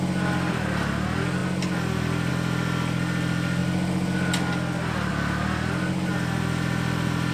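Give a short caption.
Kubota compact tractor-loader-backhoe's diesel engine running as the machine is driven and worked, its speed dipping several times, with a whine that rises and falls over it.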